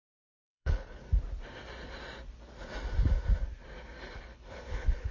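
A moment of dead silence, then quiet room tone from a phone microphone with a few soft, low thumps.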